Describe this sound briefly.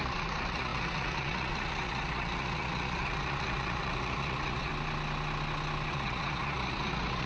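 Sinotruk mixer truck's diesel engine idling steadily, a low even hum.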